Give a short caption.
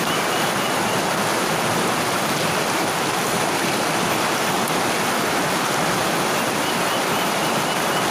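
Steady, even rushing of a shallow river flowing around boulders.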